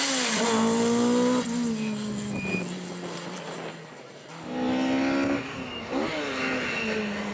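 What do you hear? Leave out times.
Mk2 Ford Escort rally car's engine revving hard, its pitch climbing and dropping back over and over through the gear changes, with a few short tyre squeals.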